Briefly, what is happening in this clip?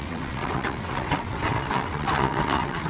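Volvo EC350DL crawler excavator's diesel engine running steadily as it digs.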